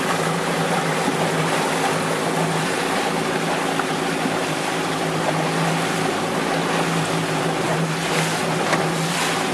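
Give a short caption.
Outboard motor driving an inflatable dinghy at a steady speed: an even hum over a continuous rush of wind and water. A few brief louder rushes come and go.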